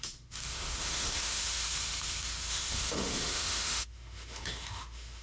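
Steaks sizzling on a grill grate: a steady, dense hiss that cuts off suddenly about three and a half seconds in. A sharp click comes just before the sizzling starts.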